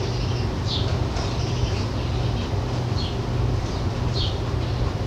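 House sparrows chirping, short chirps coming every half second to second or so, over a steady low hum.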